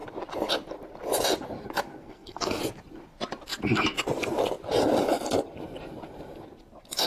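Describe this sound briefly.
Two people slurping noodles.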